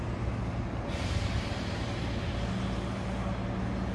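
Hankyu 9300 series electric train standing at a platform, its onboard equipment giving a steady low hum. A broad hiss like released air sets in about a second in and fades slowly.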